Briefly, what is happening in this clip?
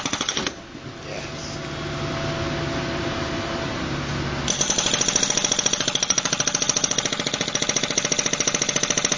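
Hydraulic breaker on a CAT mini excavator hammering a concrete slab in a rapid, continuous stream of blows.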